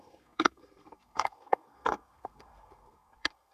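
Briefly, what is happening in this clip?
Steel leaf-spring shackle plates, suspension pins and bushes being handled and fitted by hand.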